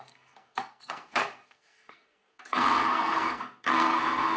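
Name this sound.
food processor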